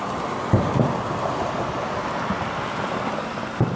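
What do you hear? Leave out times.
Aerial firework shells bursting overhead in an irregular series of about seven sharp booms, each with a short rumbling echo, over a steady background din.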